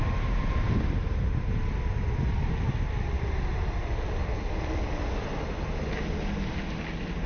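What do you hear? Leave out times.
Wind rushing over the microphone of a handlebar-mounted camera on a moving mountain bike, over a steady low rumble of the tyres rolling on the road.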